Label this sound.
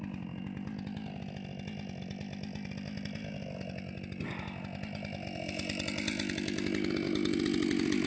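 chainsaw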